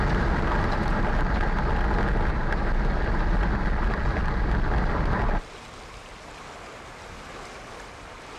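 Loud, steady road and engine noise from a moving car, heard from inside the car. It cuts off suddenly a little over five seconds in, giving way to a much quieter, steady wash of wind and sea.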